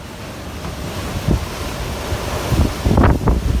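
Strong gusty wind buffeting the microphone, the gusts building and at their strongest about three seconds in.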